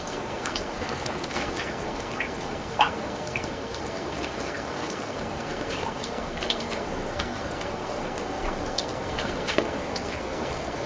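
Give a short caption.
Water dripping: scattered, irregular drip ticks over a steady soft hiss.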